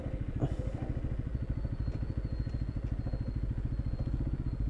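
Motorcycle engine running steadily while the bike is ridden along, its exhaust beats making a fast, even pulse.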